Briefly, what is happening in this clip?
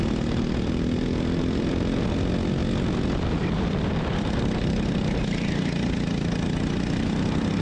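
Racing go-kart engine at full race pace.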